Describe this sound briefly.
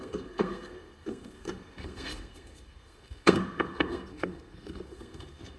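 Scattered light clicks, knocks and rubbing of plastic parts being handled.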